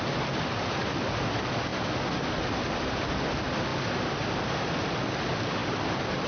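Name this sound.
waterfall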